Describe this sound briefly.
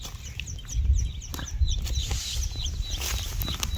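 A stick poking and scraping in dry soil and grass.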